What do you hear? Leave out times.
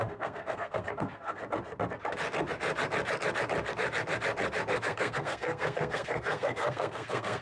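Rapid strokes of a hand scraper on the edge of a boat's hull, lifting off old dried residue.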